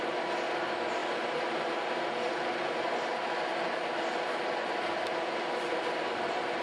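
Turret lathe running, its spindle spinning bar stock while a cutting tool turns it down: a loud, even machine noise with several steady tones over a hiss.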